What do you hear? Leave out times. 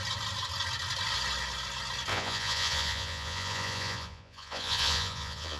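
1970 Dodge Super Bee's big-block V8 running at low revs as the car creeps up onto a flatbed trailer.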